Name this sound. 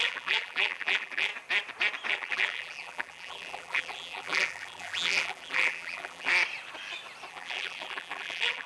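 duck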